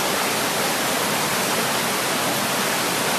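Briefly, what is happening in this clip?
Steady rush of a flood-swollen creek and waterfall running high after heavy rain.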